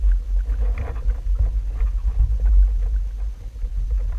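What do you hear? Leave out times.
Wind buffeting the camera microphone.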